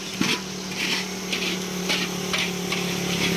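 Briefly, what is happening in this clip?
Metal spatula stirring and scraping a sticky puffed-rice (maronda) mixture around a large iron karahi, over a steady hiss and low hum.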